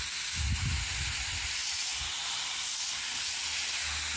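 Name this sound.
hose spray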